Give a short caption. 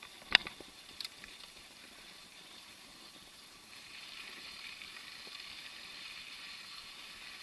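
Mountain bike rolling along a dirt track: sharp clicks and knocks from the bike over bumps.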